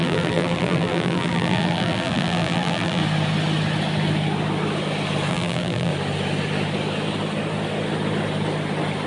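An engine running steadily: a constant low drone under an even rushing hiss.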